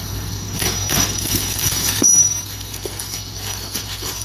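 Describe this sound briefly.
Bubble-wrap shipping mailer and plastic packaging being handled and torn open: scattered crinkles, rustles and small clicks.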